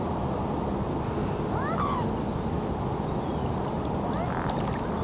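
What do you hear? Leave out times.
Steady hum of distant road traffic.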